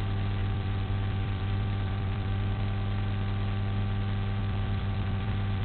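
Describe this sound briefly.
Steady electrical mains hum: a low buzz with several higher overtones over a faint even hiss, unchanging throughout.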